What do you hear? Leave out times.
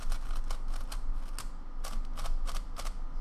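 Bochuang GT 5x5 speed cube being turned by hand: a quick, irregular run of plastic clicks and clacks as the layers turn. Fresh out of the box, it is very tight with lots of catching, in the owner's judgement.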